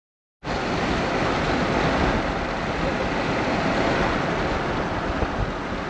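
Steady rush of wind and road noise from a car driving along, starting abruptly about half a second in.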